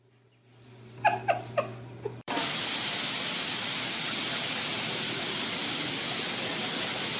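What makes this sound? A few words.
water spray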